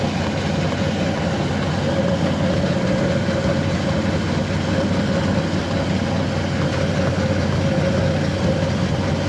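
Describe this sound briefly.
Belt-driven commercial flour mills (atta chakki grinders) running steadily while grinding grain fed from the hoppers.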